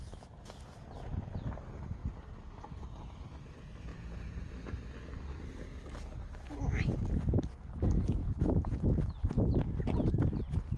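A person running while carrying a phone: footsteps and jostling thumps on the microphone start about six and a half seconds in and come thick and uneven. Before that there is only a low rumble of the phone being handled.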